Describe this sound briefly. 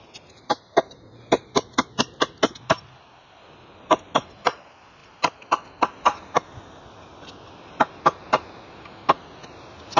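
Hatchet chopping a wooden pole.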